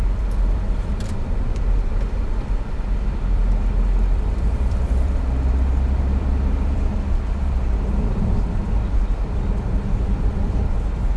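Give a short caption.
Steady low rumble of engine and tyre noise heard inside a moving car's cabin at road speed.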